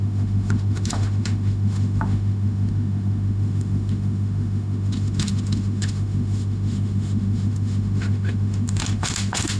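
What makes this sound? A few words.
pizza cutter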